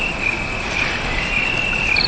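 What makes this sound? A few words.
cricket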